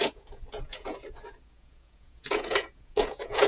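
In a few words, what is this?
plastic packaging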